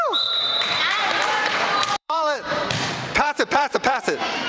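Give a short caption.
Indoor volleyball play in a gym: the ball thudding as it is hit and lands, with voices and a quick run of short rising-and-falling squeaks or calls.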